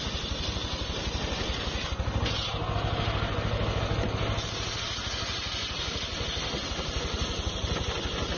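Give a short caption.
Engine-driven homemade circular saw bench running continuously while sawing timber.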